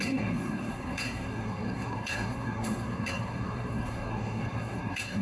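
Kitchen stove sounds: a steady low hum with a light click or tap about once a second, over a pot of potatoes at a hard rolling boil.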